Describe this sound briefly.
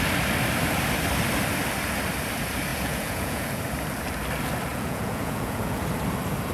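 Heavy surf, raised by an approaching typhoon, breaking over rocks and washing up the shore.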